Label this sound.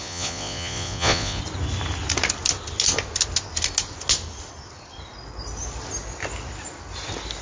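tent pole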